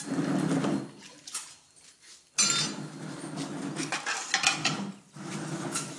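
Washing at a bucket on a concrete floor: water sloshing and vessels clattering in uneven bursts, louder from about halfway through.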